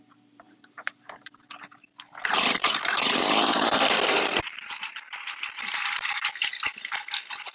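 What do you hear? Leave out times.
Stihl BG 50 two-stroke handheld leaf blower running in bursts.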